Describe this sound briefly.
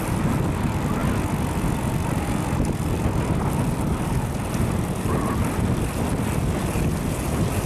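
Wind rushing over the microphone of a camera on a moving bicycle, a steady low rumble.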